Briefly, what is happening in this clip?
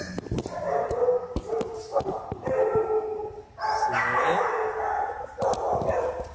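Excited dogs barking, yipping and whining in quick, repeated calls, with a few sharp clicks mixed in.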